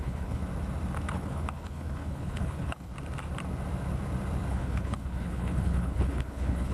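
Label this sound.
diesel locomotive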